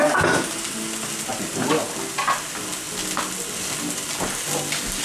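Breaded chicken cutlets sizzling in hot oil in a nonstick skillet, with a slotted spatula scraping and tapping against the pan a few times as the cutlets are moved and turned.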